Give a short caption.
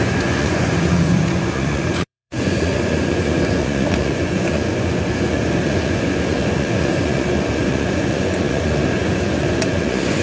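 Steady, loud machine-like background noise with a faint constant whine.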